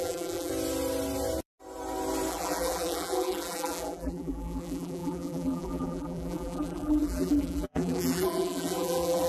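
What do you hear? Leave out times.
Diesel freight locomotives passing close by, sounding their multi-chime air horns in long and short blasts over the rumble of their engines and rolling freight cars.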